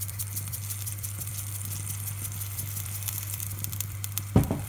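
Minced meat beginning to sizzle in hot olive oil in a stainless-steel pot: light, steady crackling. A sharp knock about four and a half seconds in.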